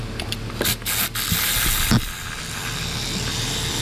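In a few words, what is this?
electric ratchet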